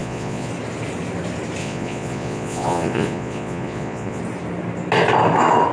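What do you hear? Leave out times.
Dishes and metal kitchenware clattering as they are handled at a kitchen sink, in separate bursts.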